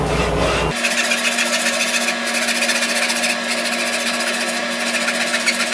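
Wood lathe running in reverse with a steady hum while a double-edged handsaw is held against the spinning wooden turkey call to cut it off its block, the teeth ticking rapidly. About half a second in, a heavier low rumble drops away abruptly.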